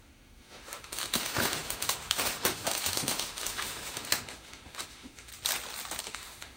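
Gift packaging crinkling and rustling as it is handled and unwrapped. It starts about half a second in, comes as a dense run of small crackles, and dies away near the end.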